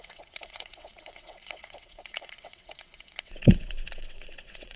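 Underwater sound through a GoPro's housing: a faint, steady crackle of many small clicks, then about three and a half seconds in a single sudden loud low thump that fades away over a second or so.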